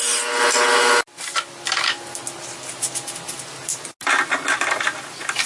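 A bandsaw runs steadily while cutting a block of white oak, then cuts off suddenly about half a second in. After that come scattered clicks and short metallic rattles as a hole saw and its arbor are handled over their plastic case and then fitted into a drill press chuck. The loudest clicks fall shortly after the middle.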